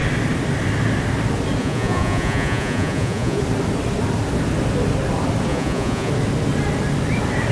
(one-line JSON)
{"title": "Ascolto il tuo cuore, città. I listen to your heart, city. Several chapters **SCROLL DOWN FOR ALL RECORDINGS** - Terrace at sunset last April day in the time of COVID19 Soundscape", "date": "2020-04-30 20:25:00", "description": "\"Terrace at sunset last April day in the time of COVID19\" Soundscape\nChapter LXI of Ascolto il tuo cuore, città. I listen to your heart, city\nThursday April 30th 2020. Fixed position on an internal terrace at San Salvario district Turin, fifty one after emergency disposition due to the epidemic of COVID19.\nStart at 8:25 p.m. end at 8:58 p.m. duration of recording 33'33'', sunset time at 8:37 p.m.", "latitude": "45.06", "longitude": "7.69", "altitude": "245", "timezone": "Europe/Rome"}